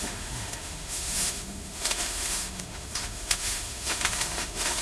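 Irregular clicks, knocks and rustling of camp gear and supplies being handled and moved about.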